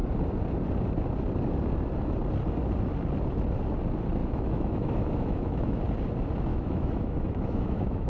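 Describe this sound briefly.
Honda Africa Twin 750's V-twin engine running steadily at cruising speed, mixed with wind rushing over the helmet-mounted microphone.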